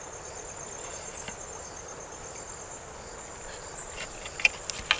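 Insects trilling steadily at a high pitch over the even rush of a flowing river. A few sharp clicks and handling knocks come in the last two seconds.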